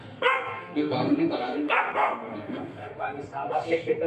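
A puppy barking in a quick series of short, sharp yaps while scuffling with a cat.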